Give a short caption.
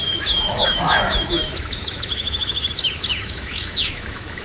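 Songbirds singing.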